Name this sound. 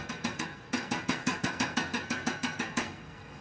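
saucepan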